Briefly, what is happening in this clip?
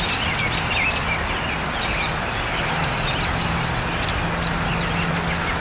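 A flock of American robins calling from the trees: many short, high chirps and squeaks scattered throughout, over steady outdoor background noise with a faint low hum.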